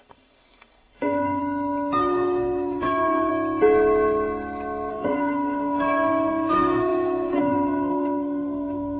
I put my recorder in a grandfather clock and waited the half-hour chime. Sorry, I don't have more sound recordings about hours.
Recorded with Tascam DR-100MKII
Use my files wherever you want and however you want, commercial or not. However, if you want to mention me in your creations, don't hesitate. I will be very happy ! I would also be delighted to hear what you did with my recordings. Thanks !